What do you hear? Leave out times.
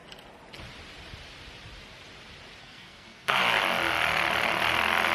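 Parkside PAMFW 12 D4 12V cordless oscillating multi-tool running with its scraper blade, scraping old paint off a wooden board.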